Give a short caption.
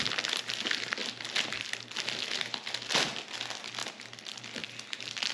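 Crinkly packaging wrap being torn and pulled off a cardboard box, a continuous crackling and ripping.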